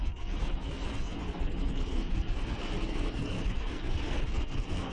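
Strong wind buffeting the microphone, a loud gusty rumble over the rush of choppy, wind-driven water.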